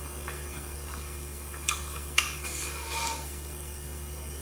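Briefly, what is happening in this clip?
A few light clicks of chopsticks picking kimchi from a side container, over a steady low hum.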